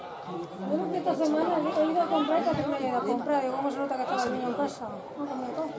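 Indistinct chatter of several spectators talking at once.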